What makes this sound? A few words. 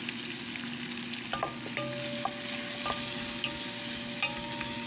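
frying vegetables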